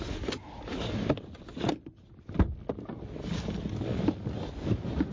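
SUV cabin noise driving slowly over a rough, rutted dirt track, with sharp knocks and rattles from the bumps; the noise drops away briefly a little before halfway through.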